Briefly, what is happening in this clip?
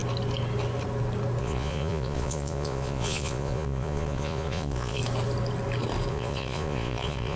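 Close-miked chewing of a breaded chicken tender, with wet mouth sounds and a few faint crunches, over a steady low hum.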